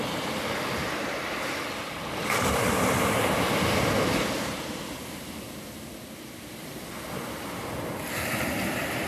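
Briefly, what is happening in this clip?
Small waves breaking and washing up a sandy beach.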